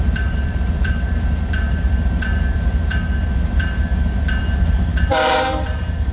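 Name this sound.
train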